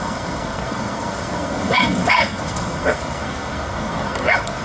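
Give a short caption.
Dog barking in short, sharp yaps during play: two in quick succession.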